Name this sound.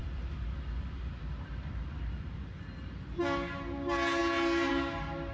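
train horn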